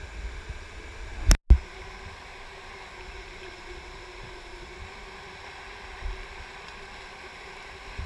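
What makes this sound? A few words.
river rapids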